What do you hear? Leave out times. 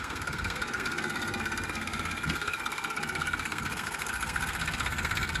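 Front-loader tractor's diesel engine running steadily at low revs.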